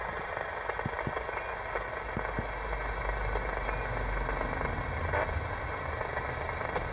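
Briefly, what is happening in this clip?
Steady hiss and crackle from a two-way radio receiver's speaker as the operator listens for a reply on the channel, cut off above a fixed pitch, over a low rumble, with a few faint clicks.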